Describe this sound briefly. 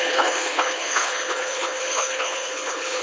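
Hand tools scraping and rubbing on a wooden knife-handle blank, with light irregular taps, over a faint steady hum.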